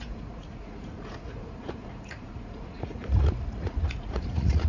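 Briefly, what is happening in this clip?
Close-up eating sounds: crisp crunching and chewing of fresh lettuce and a spicy lotus-stem salad.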